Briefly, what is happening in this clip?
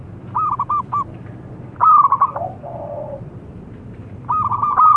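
Zebra dove (perkutut) giving its loud, repeated cooing call.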